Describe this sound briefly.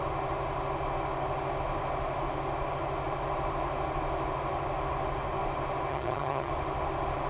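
Steady, unchanging drone of an RC plane's E-flite Power 10 electric motor spinning an 11x7 APC propeller in flight, mixed with rushing air.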